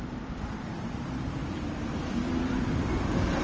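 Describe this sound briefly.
Audi R8 V10 Plus's naturally aspirated V10 accelerating hard through the gears.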